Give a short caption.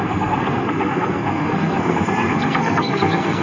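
Heavy diesel engines of earthmoving machines running.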